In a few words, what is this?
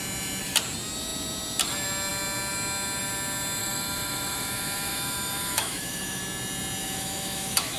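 robotic arm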